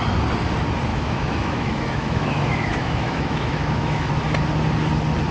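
Steady low background rumble, with a low steady hum joining about halfway through.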